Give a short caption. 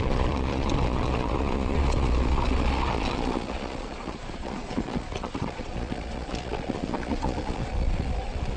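Wind buffeting the microphone and a mountain bike rolling fast down a rough trail, a steady rush of noise.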